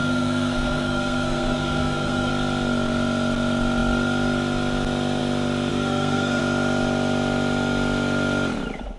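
Red pancake air compressor running loudly with a steady whine, rated at about 90 decibels. It stops about eight and a half seconds in, its pitch falling as it spins down, and a sharp click follows near the end.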